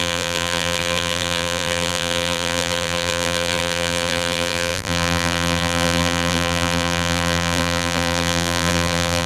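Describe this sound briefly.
Tractor's diesel engine running steadily under load, driving a mustard oil expeller.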